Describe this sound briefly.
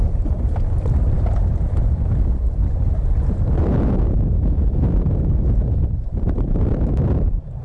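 Wind buffeting the microphone on a small boat in choppy open water.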